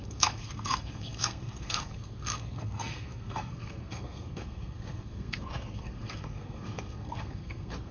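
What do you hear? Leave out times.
Close-up mouth sounds of a man chewing crunchy fresh vegetables and raw beef, with scattered sharp bites and crunches between quieter chewing.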